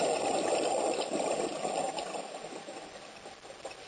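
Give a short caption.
Scuba diver's exhaled bubbles from a regulator underwater.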